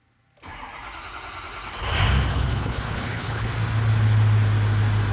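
Ford 6.0L Powerstroke V8 diesel cranking briefly, then catching about one and a half seconds in and settling into a steady idle. The no-start is cured now that the damaged injection pressure regulator (IPR) valve has been replaced.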